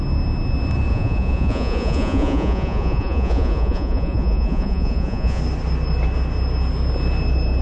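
Semi truck's diesel engine running, a steady low rumble heard inside the cab, with a faint steady high whine over it.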